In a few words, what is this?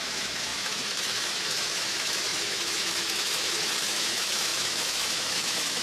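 model train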